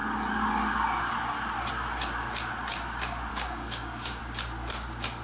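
A deck of tarot cards being shuffled by hand: a steady papery rustle of cards sliding against each other, with light quick ticks about four a second from about a second in.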